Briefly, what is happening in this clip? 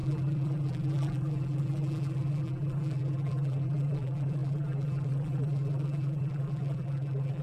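OXBO 9630 sweet corn harvester's engine and picking machinery running steadily with a low, even hum.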